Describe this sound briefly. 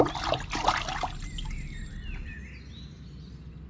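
Water poured in a thin stream from a small cup, splashing into a toy pond and trickling onto sand beds, in several separate pours with brief louder splashes. Faint bird chirps sound between the pours.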